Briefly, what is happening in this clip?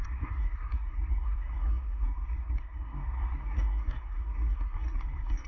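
Steady wind rumble on the microphone with road noise from moving along the route, and a few faint clicks and rattles.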